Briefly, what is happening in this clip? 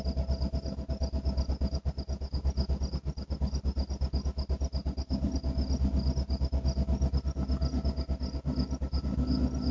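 Insects chirping in a rapid, even pulse, over a steady low rumble.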